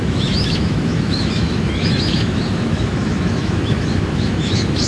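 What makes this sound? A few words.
birds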